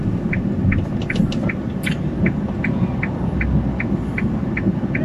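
Car turn-signal indicator ticking steadily, about two and a half clicks a second, over the low hum of the car.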